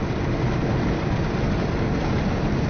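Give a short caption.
Car engine and road noise heard from inside the cabin while driving: a steady low rumble.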